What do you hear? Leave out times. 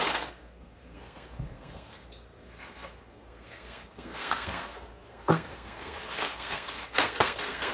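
Irregular plastic-and-metal clicks, knocks and clatter from the folded Graco Modes Nest stroller frame being handled, with rustling of its fabric parts.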